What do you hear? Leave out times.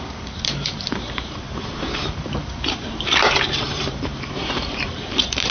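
Close-up eating sounds of a Cajun seafood boil: shrimp and crawfish shells being cracked and peeled by hand in the sauce, with wet smacks and chewing. Quiet, as scattered sharp clicks and crackles.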